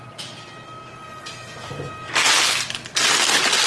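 Takeout food packaging crinkling and rustling as it is handled, in two loud spells starting a little past halfway, with a short break between them.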